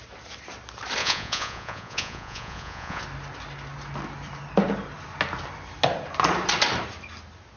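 Scattered knocks and clunks of objects being handled and moved about, with the sharpest few knocks coming in quick succession in the second half.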